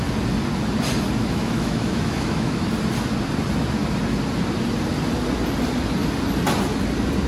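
LCD TV screen-splitting machine and workshop machinery running with a steady low drone. There is a light metallic click about a second in and a sharp knock about six seconds in.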